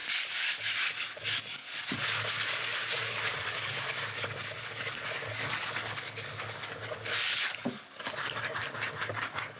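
Daiso goose-shaped squishy squeeze toy being squeezed and kneaded in the hands: quick squishing and rubbing strokes, a steadier rub through the middle, then another run of quick squeezes near the end.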